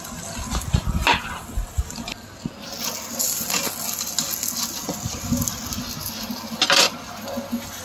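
A large kitchen knife slicing red onions into rings on a wooden tabletop: soft cutting taps, with two sharp knocks of the blade or onion on the wood, about a second in and near the end.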